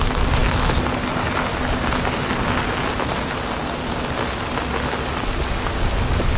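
Coal-briquette fire crackling and hissing steadily, with scattered sharper pops, over a fluctuating low rumble.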